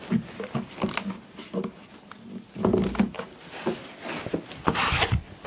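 Clamps being worked on a glued-up end-grain wooden board: a run of light clicks and knocks as the clamp parts are handled and tightened, with one heavier knock about halfway through. Near the end, a cloth rubbing across the wood as glue squeeze-out is wiped off.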